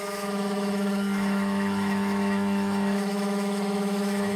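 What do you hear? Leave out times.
SEC-E9 automatic key cutting machine running.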